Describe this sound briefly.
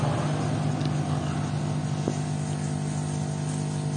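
Aquarium pump running with a steady hum.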